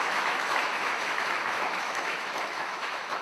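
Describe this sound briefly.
Audience applauding.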